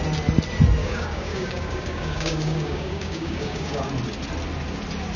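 A bird cooing: a few short, low calls spaced a second or two apart, over a faint low rumble.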